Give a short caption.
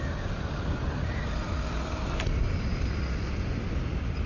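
Royal Enfield Super Meteor 650's parallel-twin engine running as the motorcycle is ridden on the road, heard under a steady low rumble of wind and road noise on the rider's camera.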